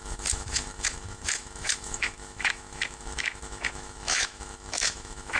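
Small hex screwdriver turning tiny screws into a 65 mm carbon FPV drone frame, giving a run of faint, sharp clicks at about two or three a second.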